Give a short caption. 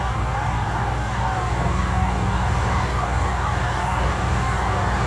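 A vehicle engine idles steadily, a continuous low hum under a background of street traffic.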